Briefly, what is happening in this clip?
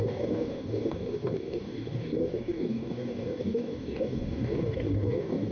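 Muffled underwater rumble and gurgling from scuba divers' exhaust bubbles.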